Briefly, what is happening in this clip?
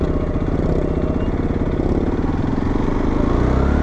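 Motorcycle engine running under way.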